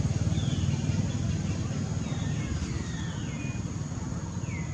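An engine running steadily with a low, finely pulsing hum that slowly fades, while a few short high chirps falling in pitch come and go.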